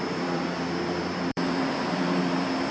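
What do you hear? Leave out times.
São Paulo Metro train standing at an underground platform, its ventilation and auxiliary equipment humming steadily with a few held tones and a faint high whine.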